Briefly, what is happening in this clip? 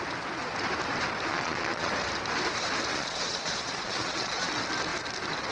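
Steady rushing hiss of wind across open snow, with a fine crackling texture throughout.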